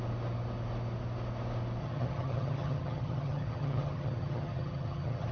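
Cessna 182's piston engine and propeller droning steadily in level flight, heard inside the cabin.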